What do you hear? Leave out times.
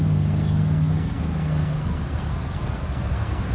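Four-wheel-drive wagons wading through a river crossing, the engines running under load and their note rising and falling as they push through the water, with water splashing around the wheels.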